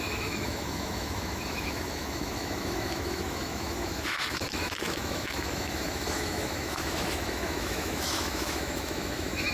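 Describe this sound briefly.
A goat bleating at a distance.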